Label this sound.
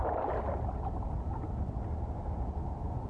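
water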